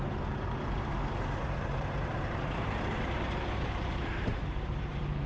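Kenworth semi truck's diesel engine running steadily at idle.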